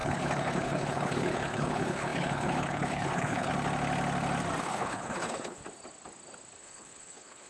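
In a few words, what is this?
tractor engine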